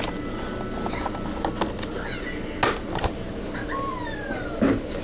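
Cardboard card boxes and foil packs being handled and set down on a table: a few sharp taps and knocks, the loudest about halfway through.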